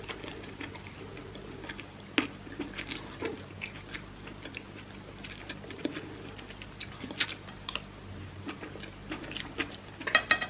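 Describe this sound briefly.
Close-miked chewing and crunching of raw red onion and rice with beef stew, with wet mouth clicks.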